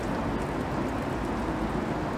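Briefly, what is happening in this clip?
Steady, even background rumble at an outdoor street-food stall, mostly low and mid-pitched, with no distinct knocks or clatter.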